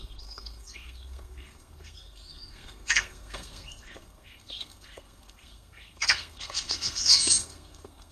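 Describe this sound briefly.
Small birds chirping on and off.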